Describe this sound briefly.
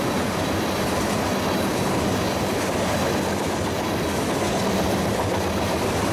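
A long freight train of tank cars and boxcars rolls past at speed, its wheels making a steady rushing rumble on the rails.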